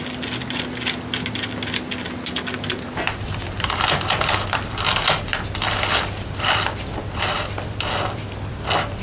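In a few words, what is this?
transmission gears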